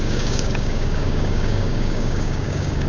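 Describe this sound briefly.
A vehicle engine idling steadily, with faint clicks over it.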